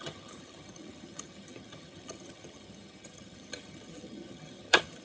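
Fingers pressing down on the keys and plastic keyboard frame of a Dell Latitude 5490 laptop, pushing the frame's clips into place: light, scattered clicks, with one sharper click about five seconds in.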